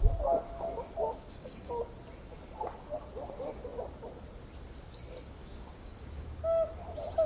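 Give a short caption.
Birds calling.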